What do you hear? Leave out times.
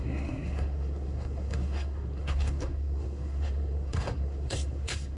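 An opened MacBook Pro with its bottom case off being handled, turned over and its lid opened.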